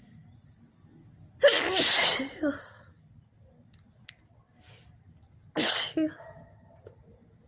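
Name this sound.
sneeze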